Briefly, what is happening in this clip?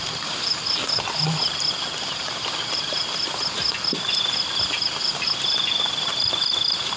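Insects chirping in the open.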